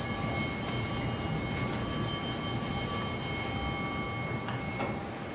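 Altar bells rung at the elevation of the host during the consecration, a cluster of bright ringing tones that linger and die away about three and a half to four and a half seconds in.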